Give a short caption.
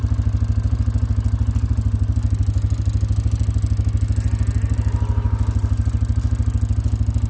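Farm motorbike engine idling steadily.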